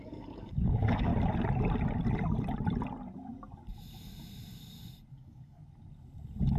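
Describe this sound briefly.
Scuba diver breathing through a regulator underwater: short hissing inhales through the demand valve alternate with bubbly exhales.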